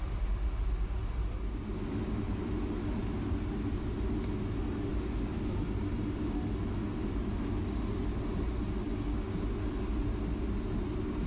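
Boeing 757-200 jet engines heard from inside the passenger cabin: a loud, steady rumble, with a steady droning hum joining about one and a half seconds in.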